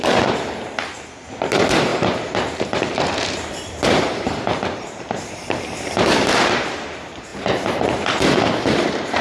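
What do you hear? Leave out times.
Fireworks going off nonstop: rockets and aerial shells bursting, along with firecrackers, in a dense run of bangs one after another with no let-up.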